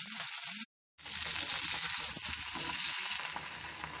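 Washed pirandai (adamant creeper) stems and leaves sizzling and spattering in hot sesame oil in an iron kadai, the spattering coming from the wash water still on them, while a spatula stirs them. The sound drops out completely for a split second about a second in, then the sizzling carries on.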